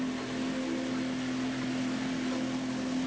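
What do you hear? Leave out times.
A houseboat's motor running steadily under way, a constant hum, over the rushing of water churned up in the wake.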